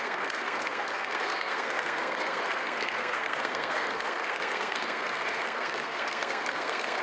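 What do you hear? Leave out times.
Audience applauding steadily, without a break.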